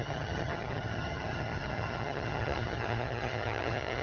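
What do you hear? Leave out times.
Cordless drill driving an ice auger through lake ice.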